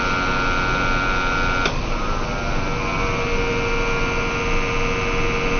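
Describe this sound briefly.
Steady electric hum and whine of a small gas-sampling pump running as calibration gas flows through the detector.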